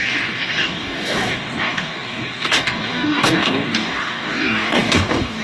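Indian peafowl pecking at food in a metal fire pit, a few sharp taps of its beak against the metal, two of them close together near the end. Faint bird calls can be heard in the background.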